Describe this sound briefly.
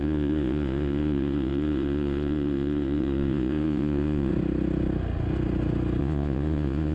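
Dirt bike engine running under load as the bike is ridden across sand, heard close up from the bike itself. The engine note holds steady, with its pitch dropping and climbing back several times as the throttle changes.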